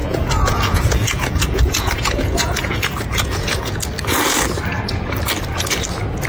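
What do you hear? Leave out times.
Close-up eating of a bowl of rice noodles: steady wet chewing and lip-smacking clicks throughout.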